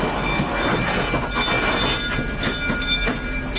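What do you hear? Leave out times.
Plymouth gasoline locomotive with a PRR cabin car rolling slowly past close by, the engine running and the wheels clattering on the track, with a steady metallic whine over the rumble.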